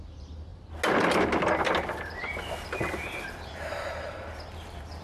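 A wooden door slamming shut about a second in, with a rattling clatter that dies away over about a second. A short rush of noise comes near the end.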